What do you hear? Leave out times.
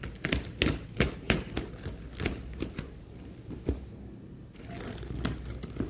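Scissors cutting through black plastic wrapping on a shipping box, the plastic crinkling and rustling.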